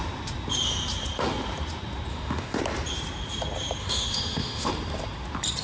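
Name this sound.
tennis rally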